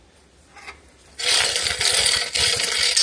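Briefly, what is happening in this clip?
Bicycle chain rattling and clinking as the old chain is pulled off through a SRAM Eagle GX 12-speed rear derailleur.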